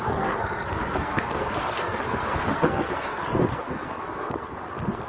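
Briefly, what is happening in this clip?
Steady rushing noise with frequent small clicks and rustles from a phone's microphone carried on a brisk walk.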